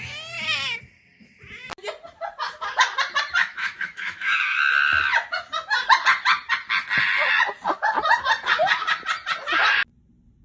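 A short cat meow, then a person laughing hard and on and on in quick pulses, stopping suddenly near the end.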